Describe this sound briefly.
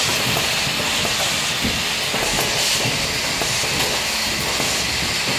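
Automated pneumatic pick-and-place machinery running: a steady air hiss with many small clicks and clacks from its grippers and actuators.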